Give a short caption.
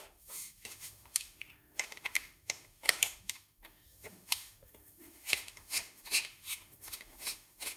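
A hex screwdriver loosening socket-head screws and nuts in a stack of acrylic panels and a circuit board: irregular small clicks and scrapes of the metal bit turning in the screw heads.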